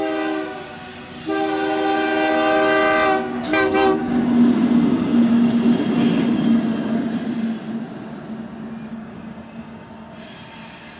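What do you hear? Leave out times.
CN EMD SD60 diesel locomotive running light past a grade crossing.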